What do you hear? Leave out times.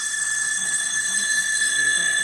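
18-inch 1000 W direct-drive brushless hub motor run up by its controller.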